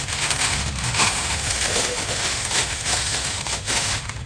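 Clear plastic bag crinkling and rustling as it is worked open and pulled off a camera lens, over a steady low hum.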